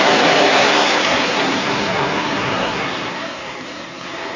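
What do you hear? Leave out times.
Surf breaking on the beach, its rush swelling and easing in three long surges.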